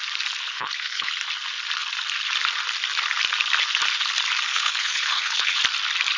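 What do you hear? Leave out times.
A whole fish frying in hot oil in an open pan.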